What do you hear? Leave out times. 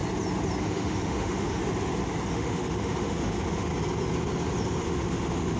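Diesel engine of a PKP Cargo SM42 shunting locomotive running steadily at low revs as the locomotive moves slowly past. Birds chirp faintly over it.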